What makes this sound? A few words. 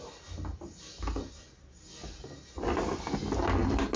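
plastic toy soldiers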